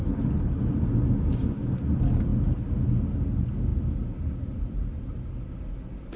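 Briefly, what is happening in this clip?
A car being driven, heard from inside the cabin.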